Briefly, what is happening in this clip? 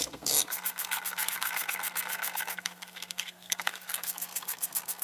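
Hand-turned ratcheting screwdriver backing out the screws under a pickup's door trim panel. First come a few knocks as the tool is seated.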